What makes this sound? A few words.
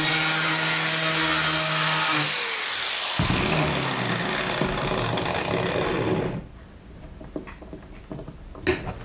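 angle grinder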